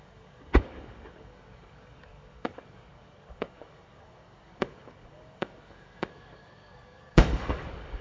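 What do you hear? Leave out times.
A 12-inch (No. 10) Japanese warimono firework shell with rising small flowers.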